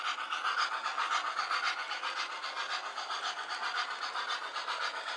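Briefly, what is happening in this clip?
O-gauge model steam locomotive and train running on three-rail track: a steady rolling clatter with hiss.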